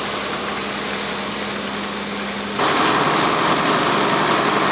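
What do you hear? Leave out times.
John Deere farm tractor engine running steadily while pulling a rotary hay rake through cut hay, with one steady hum.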